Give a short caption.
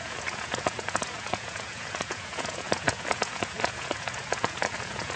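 Rain falling on leaves in forest undergrowth: a steady hiss with many irregular, sharp drop hits close by.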